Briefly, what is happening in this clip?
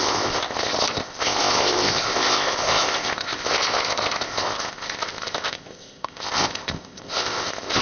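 Thin plastic takeout bag rustling and crinkling as it is opened and the food packages are taken out.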